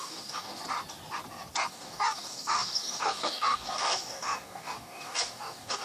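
A dog barking, a run of short barks at an irregular pace.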